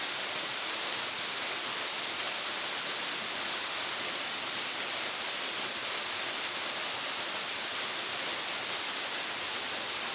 Pekelský potok, Ústí nad Labem, Česko - Pekelský waterfall
Sound of falling water in the winter.
Severozápad, Česko